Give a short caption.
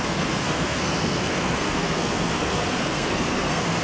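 Waterfall spilling over a low river dam: a steady rush of whitewater pouring over the rocks at its foot.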